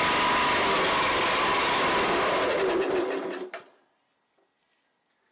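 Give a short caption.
Honda Harmony 215 lawn mower's small four-stroke engine running loudly on choke just after being pull-started.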